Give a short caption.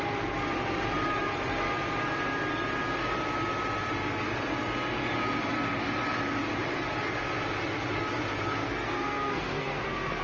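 UTB Universal 650 tractor's four-cylinder diesel engine running steadily under load, pulling a combinator across a field, heard from the cab. The engine drone carries a faint wavering high whine.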